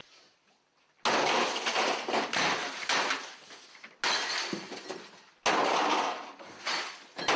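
Office computer equipment being smashed with a club: four heavy blows with crashing, breaking glass and clattering debris after each, the first about a second in, the others about one and a half to two seconds apart.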